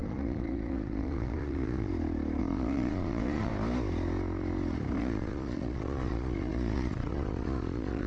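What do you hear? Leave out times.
Dirt bike engine running continuously under way on rough trail, its speed rising and falling a little with the throttle, with clatter from the bike over the ground.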